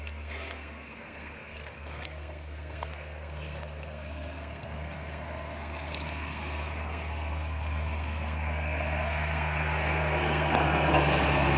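Road traffic: a motor vehicle's engine approaching, a steady low drone that grows louder through the second half.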